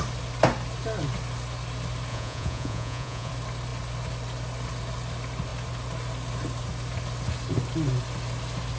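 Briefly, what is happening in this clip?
Ground beef and diced onions sizzling steadily as they brown on high heat in a stainless steel skillet, stirred with a spatula.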